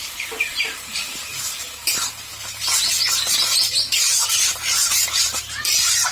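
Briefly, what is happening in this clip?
A spoon scraping and stirring thick mash in a metal kadai.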